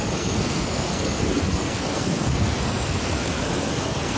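A steady rush of fast-flowing river water below a trail suspension bridge, an even roar with no breaks.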